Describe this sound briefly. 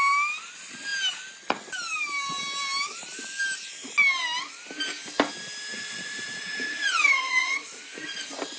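Makita trim router running at high speed, cutting grooves into a wooden block. Its whine drops in pitch each time the bit bites into the wood and climbs back as the cut eases, over and over.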